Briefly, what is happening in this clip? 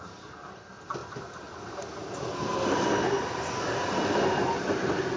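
Adelaide Metro 4000-class electric train approaching and passing, its wheel-and-rail noise building to a loud rumble and rattle with some wheel squeal. Before it arrives, level-crossing warning bells ring rapidly over a steady tone.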